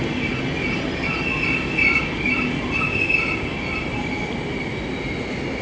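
SBB passenger train coaches rolling slowly into a platform as the train brakes, with a high-pitched squeal of several steady tones over the rumble of the wheels.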